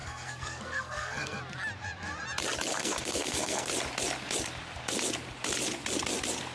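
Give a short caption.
Canada geese honking.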